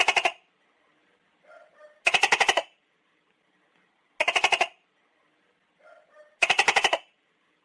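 Gecko calling: four bursts of rapid sharp clicking chirps, about two seconds apart, each a quick run of around eight clicks lasting half a second. Fainter, softer chirps come between the bursts.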